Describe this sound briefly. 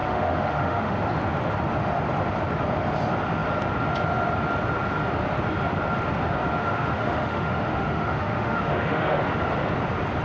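Interior running noise of a 373 series electric train heard from a passenger seat.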